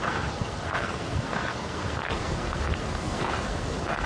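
Footsteps of a person walking at an easy pace on a gravel path, about one step every 0.6 seconds.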